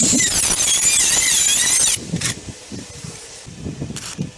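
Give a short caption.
Angle grinder with a cut-off disc cutting thin sheet metal.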